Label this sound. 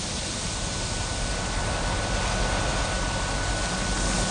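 ocean surf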